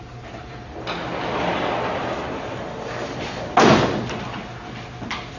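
A chalkboard panel sliding along its track for about two and a half seconds, then a single loud bang with a short ringing tail as it hits its stop.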